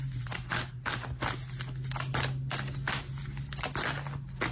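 A deck of oracle cards being shuffled by hand: a run of crisp, irregular card snaps and rustles, about two or three a second, over a steady low hum.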